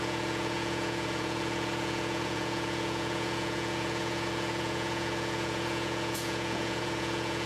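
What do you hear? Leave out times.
Steady drone of shop machinery running.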